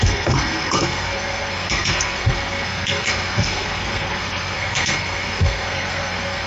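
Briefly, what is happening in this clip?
Computer mouse and keyboard clicking: irregular short sharp clicks, many in quick pairs, over a faint steady hum.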